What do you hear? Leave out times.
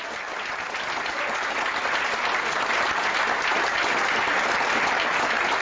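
Audience applause, starting after a brief silence and growing steadily louder.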